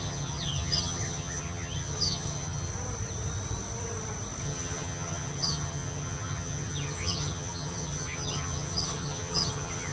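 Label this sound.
honey bee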